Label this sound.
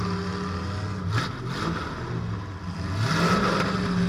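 car engine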